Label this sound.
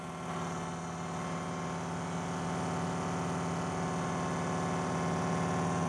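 electrical hum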